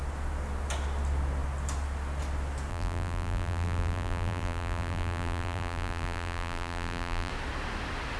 Güldenhofer Ufer, Baumschulenweg, Berlin - under bridge, trains passing
Berlin, Baumschulenweg, under S-Bahn bridge, trains passing by
(Sony PCM D50, DPA4060)